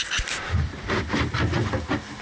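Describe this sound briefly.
Irregular rubbing, scraping and knocks of hands-on handling around a plastic sump basin.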